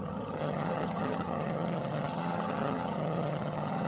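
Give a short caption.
C8 Corvette V8 through a stainless-steel cat-back exhaust with an X-pipe, under hard acceleration and heard close to the tailpipes.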